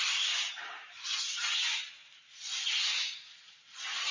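Palms rubbing firmly along the surface of a laminate-faced board, pressing the laminate down, in four long strokes about a second and a half apart.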